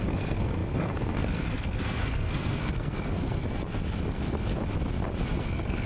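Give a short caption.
Steady running noise of a vehicle on the move, heard from on board: engine and road noise, with a faint whine that rises in pitch several times.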